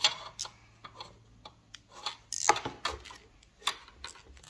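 Small irregular clicks and rustles of wires and plastic parts being handled and fitted into the terminals of an electrical panel, with one sharper click about two and a half seconds in.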